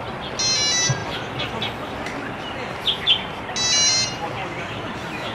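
A bird calling twice, about three seconds apart, each call about half a second long, with a few short, softer chirps in between.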